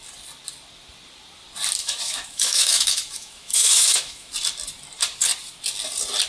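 Black fabric straps holding a motor controller being pulled loose and drawn off it: a run of short scratchy rips and rustles starting about one and a half seconds in, loudest about three and a half seconds in.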